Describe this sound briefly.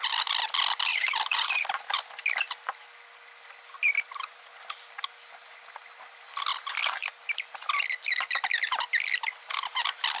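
Two people's voices sped up into high, rapid, unintelligible chatter with the low end cut away.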